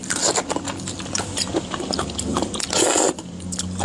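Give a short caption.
Close-up mouth sounds of eating whole shell-on prawns.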